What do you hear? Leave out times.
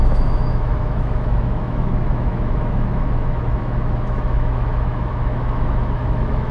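Steady low outdoor rumble, like distant traffic, with a faint continuous hum and no distinct events.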